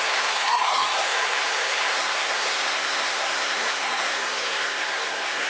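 Studio audience applauding, a dense steady clapping that eases a little near the end.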